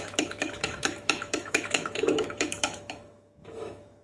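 Fork or whisk beating the egg mixture in a bowl: fast, even clicking of metal against the bowl, about seven strokes a second, stopping about three seconds in.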